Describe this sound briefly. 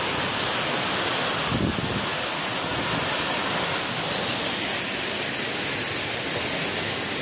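Roar of the 120-metre Velo de Novia waterfall close to its base: a steady, unbroken rush of falling water.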